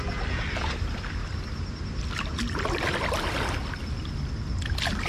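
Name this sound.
kayak paddle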